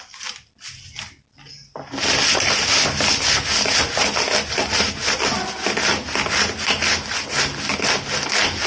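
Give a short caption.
Wilted roselle (ambadi) leaves rubbed and crushed by hand against the inside of a woven wicker basket.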